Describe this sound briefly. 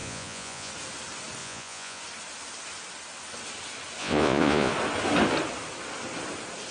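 Steady hiss of heavy rain.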